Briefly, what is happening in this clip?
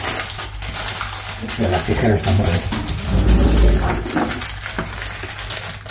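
Paper crinkling and rustling as it is folded over a small tray of set sweet.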